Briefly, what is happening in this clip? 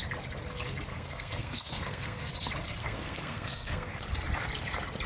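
Border Collie Husky cross chewing a Dentastix dental chew.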